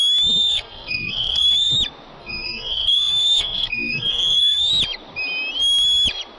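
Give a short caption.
Bald eaglets begging for food.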